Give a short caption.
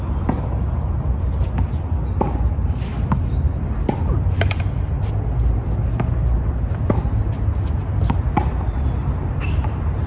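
Tennis balls struck by rackets and bouncing on a hard court during a rally.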